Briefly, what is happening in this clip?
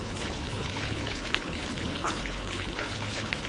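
Steady heavy rain: an even hiss with many small drop ticks.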